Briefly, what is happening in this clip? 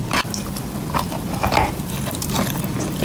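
Close-miked crunching and chewing of a gritty, clay- or sand-like mouthful.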